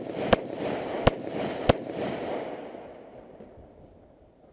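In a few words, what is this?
rifle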